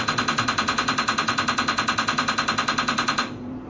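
NeuroStar TMS coil firing a rapid train of loud, evenly spaced clicks, about ten a second, which cuts off suddenly about three and a half seconds in. Each click is a magnetic stimulation pulse delivered to the head during a depression treatment.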